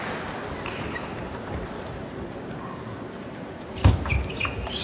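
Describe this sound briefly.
A fading wash of crowd noise.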